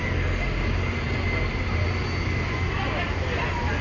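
Diesel-electric hybrid New Routemaster double-decker bus passing in city traffic, its engine giving a steady low rumble.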